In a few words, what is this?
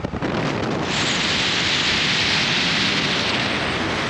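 wind noise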